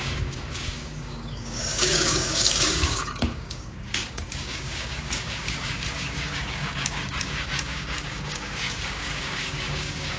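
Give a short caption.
A scrub brush scrubbing a wet, foamy kitchen countertop coated with cream cleaner: a steady scratchy rasp made of many quick strokes.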